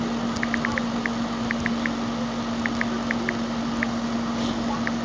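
Phone on-screen keyboard sounding short high ticks in irregular runs as a comment is typed, over a steady low hum and hiss.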